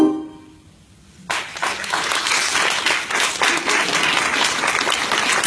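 A final loud handbell chord is struck at the very start and dies away within about half a second. After a second of quiet, the audience applauds from about a second in.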